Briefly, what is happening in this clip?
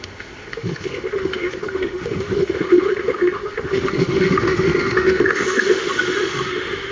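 Scuba diver's regulator heard underwater.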